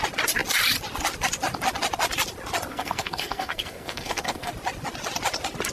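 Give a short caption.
Close-miked chewing and slurping of spicy stir-fried noodles: a steady, irregular run of wet mouth clicks and smacks.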